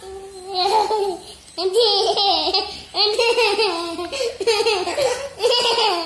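High-pitched laughter of a baby or young child, coming in several bouts about a second long with short gaps between them.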